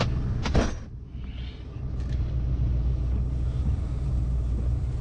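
Ford F-350 pickup's engine idling with a steady low rumble. About half a second in come a few sharp knocks of boots being banged off; the loudest comes just before the sound turns muffled, as when a truck door shuts.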